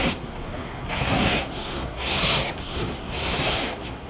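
Felt-tip marker drawing straight lines on paper: three quick rubbing strokes, each about half a second long and roughly a second apart, as grid lines are ruled.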